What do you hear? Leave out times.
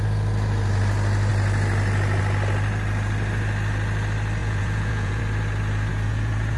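JCB skid steer loader's diesel engine running steadily, a loud low drone, while the machine drives and works.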